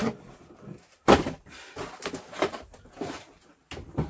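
Clear plastic storage bins full of packaged soft-plastic baits being handled and set down: a series of knocks and clatters, the loudest a little over a second in.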